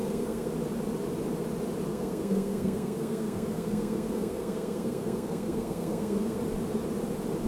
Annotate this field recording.
Bees/Vajkard/International Workshop of Art and Design/Zoom h4n